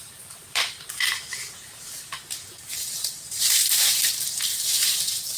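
Footsteps through dry leaf litter and undergrowth, with two sharp cracks about half a second in. From about three and a half seconds in there is a louder stretch of crackling and rustling as dry brush is pushed aside.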